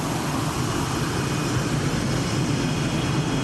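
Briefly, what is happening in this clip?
Swiss Air Force F/A-18 Hornet fighters taxiing past, their twin General Electric F404 turbofans running at taxi power with a high whine over a rumble.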